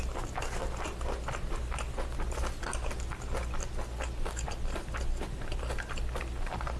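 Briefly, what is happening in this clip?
Close-miked eating sounds: a person biting, crunching and chewing Korean side dishes and rice, with small clicks of chopsticks and spoon against ceramic bowls.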